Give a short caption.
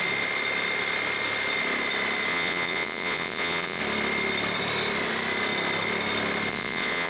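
Reciprocating saw with a Lenox diamond-grit blade cutting through a concrete block. It runs steadily: a gritty noise with a high whine over it.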